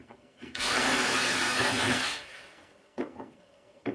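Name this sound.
cordless drill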